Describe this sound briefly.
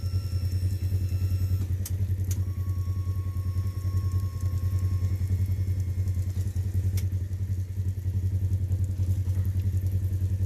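Polaris RZR XP1000's twin-cylinder engine running steadily up close.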